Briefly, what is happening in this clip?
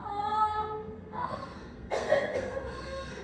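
A woman wailing and moaning in pain in a string of drawn-out, high-pitched cries.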